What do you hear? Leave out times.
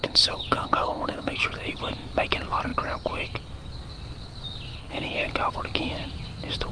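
Wild turkey gobbler gobbling several times, with a quieter spell after.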